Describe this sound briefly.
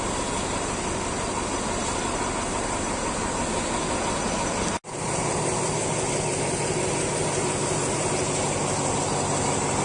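Diesel-electric locomotive idling with a steady, even hum.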